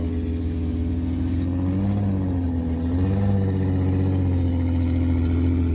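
SUV engine running at low revs while reversing a trailer down a boat ramp, its pitch lifting slightly twice as the throttle is eased on.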